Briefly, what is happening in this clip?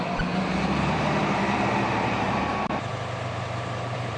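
Tractor and ATV engines running steadily.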